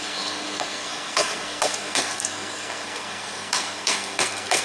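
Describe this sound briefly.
Wooden baton striking the spine of a 30 cm Old Hickory full-flat-ground knife, batoning the blade through a log.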